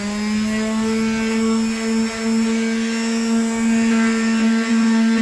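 Black & Decker electric palm sander switched on and winding up to speed, a rising whine settling within the first half second into a loud, steady motor hum as its pad, fitted with dull sandpaper, is held against a car's painted steel body panel.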